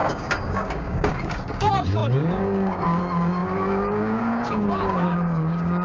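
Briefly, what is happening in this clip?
Peugeot 106 Rallye rally car's engine at high revs, heard from inside the cabin, its pitch falling and climbing again several times.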